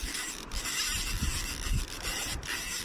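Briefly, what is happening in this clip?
Fly reel clicking rapidly and unevenly, its click-and-pawl drag ratcheting as a hooked fish fights on the line, over steady low background noise.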